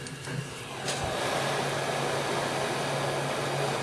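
Handheld heat gun blowing hot air, a steady whoosh with a low hum that starts about a second in. It is warming a tablet's circuit board to soften the double-sided tape holding it down.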